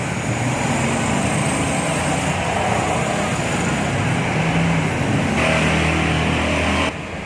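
Steady background rumble and hiss with a low hum, which cuts off abruptly about seven seconds in.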